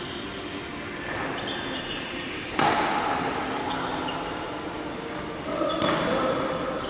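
Players' feet on a badminton court during a footwork drill: shuffling steps with short squeaks and two sharp thuds, about two and a half and five and a half seconds in, echoing in the hall, with voices in the background.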